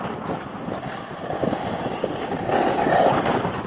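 Splitboard sliding over snow, a rough scraping hiss with wind buffeting the camera's microphone, swelling briefly about three seconds in.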